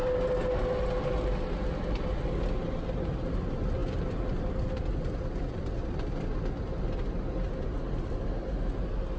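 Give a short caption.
Car wash tunnel's blower dryers running.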